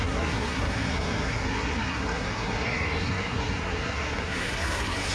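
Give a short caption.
Steady outdoor vehicle rumble.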